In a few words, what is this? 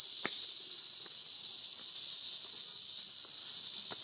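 cicadas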